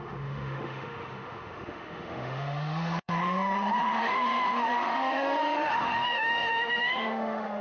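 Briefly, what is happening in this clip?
A drift car's engine held at high revs through a slide, with tyres squealing and scrubbing under it.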